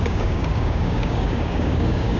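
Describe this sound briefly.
City street traffic noise heard from a moving bicycle: cars running through a road intersection over a steady low rumble, with a few faint clicks.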